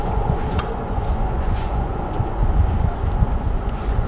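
Steady low background rumble with a few faint soft ticks and rustles as gloved hands press and turn a wrapped burger bundle in a glass bowl of flour.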